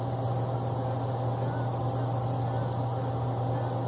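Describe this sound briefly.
A steady low hum with fainter higher tones above it, unchanging throughout, and a few faint clicks.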